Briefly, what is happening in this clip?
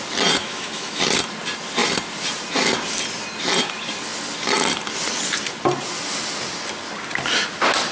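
Machete blade cutting and shaving notches into a peeled wooden stick braced on a post.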